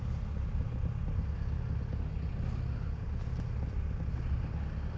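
Diesel engine of heavy equipment running steadily, a low drone with no change in speed.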